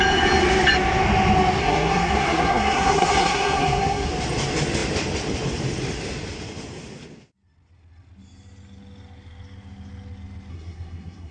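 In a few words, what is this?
freight train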